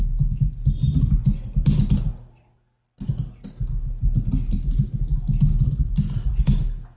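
Typing on a computer keyboard: a rapid run of key clicks for about three seconds, a short pause, then a second run of typing.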